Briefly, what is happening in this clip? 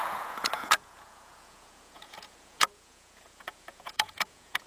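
A single shot from a CZ 452 American bolt-action .22 LR rifle.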